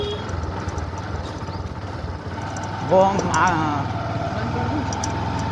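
Motor scooter engine running steadily while riding along a street, with low wind and road rumble.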